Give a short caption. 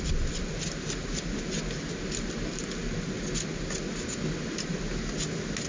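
Knife whittling a green wooden stick.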